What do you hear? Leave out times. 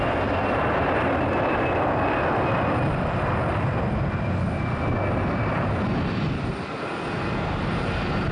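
Airbus A320 jet engines at takeoff thrust through the takeoff roll and climb-out.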